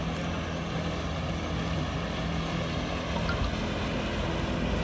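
Small open motorboat's engine running steadily as the boat cruises past close by, growing a little louder near the end.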